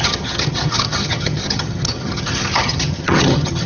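Scissors snipping through folded painted paper: a series of faint cuts with light paper rustling, and a couple of louder clicks near the end.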